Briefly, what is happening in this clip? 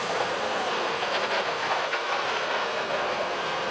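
Tsunami floodwater and debris surging through a town, a loud, steady rushing noise.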